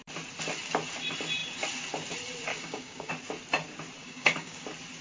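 Onion-tomato masala sizzling in oil in a stainless-steel pan while a wooden spatula stirs it, scraping and knocking against the pan two or three times a second. The sharpest knock comes about four and a half seconds in.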